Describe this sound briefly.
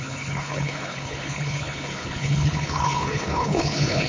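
Mitsubishi Fuso cargo truck's diesel engine running under load as the truck pulls slowly up a steep climb.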